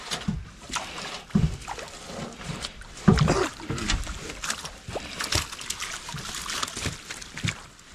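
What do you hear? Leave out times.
Water splashing and sloshing around a small fishing boat, with irregular knocks and thumps from gear being handled.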